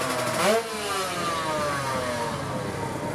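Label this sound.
motorcycle engine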